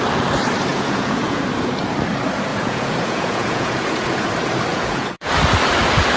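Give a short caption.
Mountain creek rushing over rock ledges and small cascades: a steady, dense rush of water.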